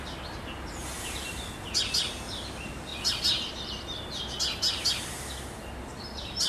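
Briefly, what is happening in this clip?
Small birds chirping, short high chirps in quick runs repeating over and over, above a low steady hum.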